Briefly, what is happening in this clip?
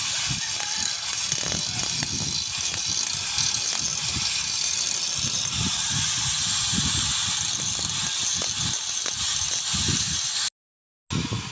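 Electric angle grinder running steadily with a high whine, grinding old paint and rust off a car's sheet-metal body at the wheel arch.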